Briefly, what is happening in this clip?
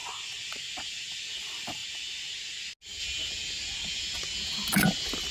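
Steady chorus of insects chirring, high-pitched and continuous, dropping out abruptly for an instant a few times.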